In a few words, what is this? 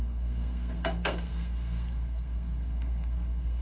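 scissors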